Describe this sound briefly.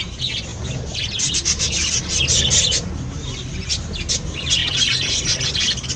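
Caged budgerigars and cockatiels chirping and chattering in dense, overlapping bursts, with short lulls a few times.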